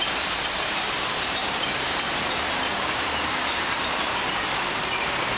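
Steady, unbroken noise of heavy city traffic at a busy road junction.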